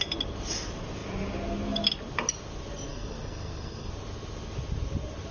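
A few light metallic clicks and clinks of a combination wrench being set on the camshaft sprocket bolt, over a low steady hum; the sharpest clicks come near the end.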